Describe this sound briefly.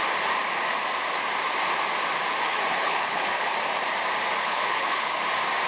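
Steady, loud din of many 6.5 hp kart engines running at race speed around an indoor kart track, with faint wavering engine tones in it and no single pass-by standing out.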